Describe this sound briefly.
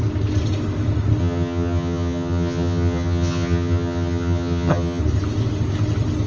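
Water boiling under the lid of a stainless wok over a gas burner as fish steams: a steady bubbling hiss over a low rumble. A few small clicks sound now and then.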